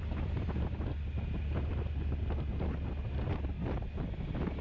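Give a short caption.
Heavy wind buffeting the microphone of a camera on a moving motorcycle, with a steady low rumble from the bike's engine underneath.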